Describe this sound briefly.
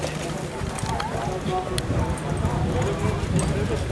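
Hoofbeats of a single driving horse pulling a marathon carriage through an obstacle, with onlookers' voices in the background.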